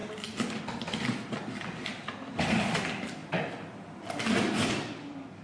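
Packing tape on a cardboard box being slit with a small cutter and peeled off: a run of short scratchy rips, with two longer tearing sounds about two and a half and four and a half seconds in.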